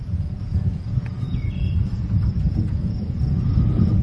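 Distant thunder rumbling low and unevenly, swelling slightly toward the end, over steady chirping of crickets.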